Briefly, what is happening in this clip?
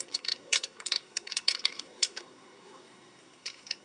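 Hand wrenches on the ball-joint nut of a BMW E46 front control arm.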